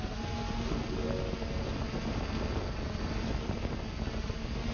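3DR drone's electric motors and propellers running steadily in a low hover, heard through its onboard camera with a dense rumble of prop wash and a faint high whine.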